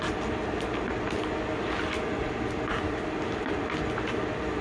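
Bath bombs being handled and put back into their packaging: scattered light knocks and clicks, with two louder knocks close together about three-quarters of the way through, over a low steady hum.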